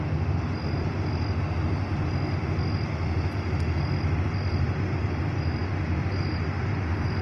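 Tugboat's diesel engines running as a steady low drone while the boat passes. A faint high chirp repeats about twice a second, like a cricket.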